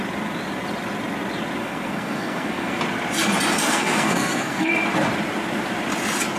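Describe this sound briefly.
Steady road and engine noise of a moving vehicle.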